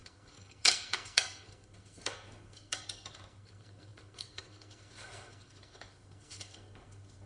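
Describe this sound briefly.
Hand tools clinking and tapping against aluminium engine baffles, with a few sharp metallic clicks over a steady low hum.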